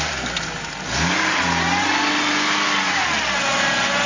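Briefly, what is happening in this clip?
Lada Niva's four-cylinder engine labouring and revving as the car pushes through deep mud ruts. The engine note holds steady, dips.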